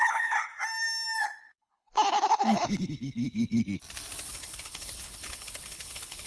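A rooster crowing once, a full cock-a-doodle-doo. After a short pause comes a wavering pitched sound that slides down, then a steady rasping rustle.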